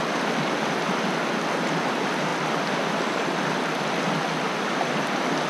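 Shallow river rapids at low water rushing over rocks: a steady, even rush of water.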